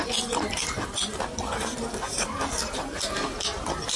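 Fingers squishing and mashing rice with curry on a plate: a dense, irregular run of short sticky clicks and smacks.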